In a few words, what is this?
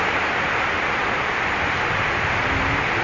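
hiss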